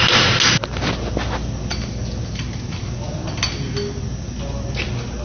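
Small hammer tapping a driver three times in quick succession, seating a bearing in the Honda Civic's crankshaft end; the blows sound solid now that it is flush. After that, a few faint metal clinks.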